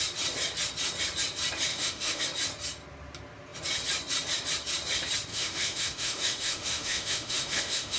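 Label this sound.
coffee roaster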